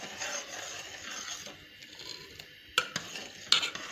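A spoon stirring milk vermicelli in a pot, with two sharp clinks of metal on the pot about two and a half seconds in and again under a second later.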